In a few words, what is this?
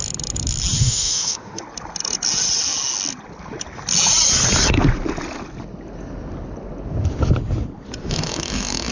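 fishing reel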